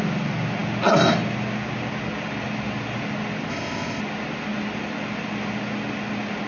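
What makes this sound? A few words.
cough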